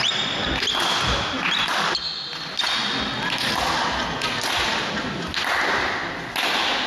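Badminton play in a sports hall: irregular sharp racket strikes on a shuttlecock, echoing, with short sneaker squeaks on the wooden court floor.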